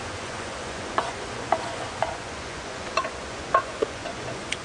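Spoon clinking and scraping against a bowl about seven times, each clink a brief ringing note, while the last of a bowl of soup is eaten up.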